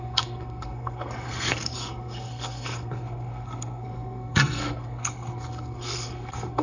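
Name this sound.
spoon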